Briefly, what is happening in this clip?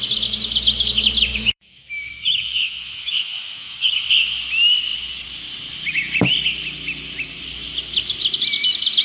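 Birdsong.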